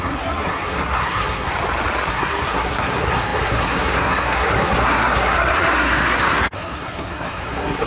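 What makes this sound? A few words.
wind noise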